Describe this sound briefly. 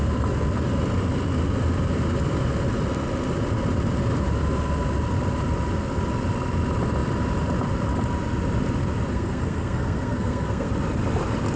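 Adventure motorcycle riding at a steady pace on a loose gravel track: the engine runs evenly under a steady rush of tyre and road noise.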